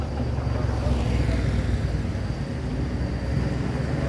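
Motorbike engine running on the road, a steady low hum that swells slightly about a second in.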